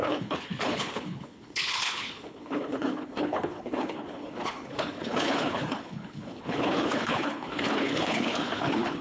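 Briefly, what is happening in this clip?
Plastic clattering and rattling from a Bruder Mack Granite toy garbage truck as it is handled and pushed by hand: an irregular run of knocks and rattles.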